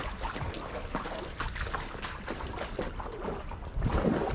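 Shallow stream water sloshing and splashing around someone wading through it, in a run of irregular strokes that grows louder about four seconds in.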